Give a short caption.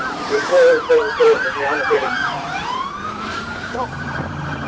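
Police car sirens yelping rapidly, more than one sweeping at once.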